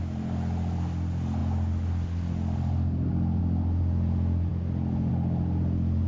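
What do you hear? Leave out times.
Excursion boat's engine running steadily at cruising speed, a deep even drone with a rushing hiss over it.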